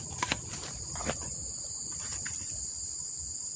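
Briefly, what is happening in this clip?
Steady high-pitched insect chorus, two unbroken shrill bands.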